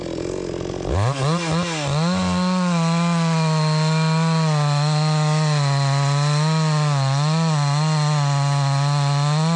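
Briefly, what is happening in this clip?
Hyundai Turbo 650 two-stroke chainsaw running at idle.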